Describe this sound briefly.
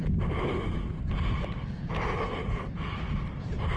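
Cape fur seal breathing hard while restrained in a rescue net.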